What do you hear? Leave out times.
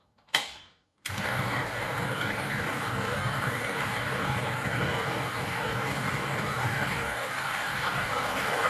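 A few light clicks as the dosing cup is set in place.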